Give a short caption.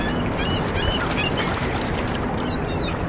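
Waterbirds calling on and off over a river.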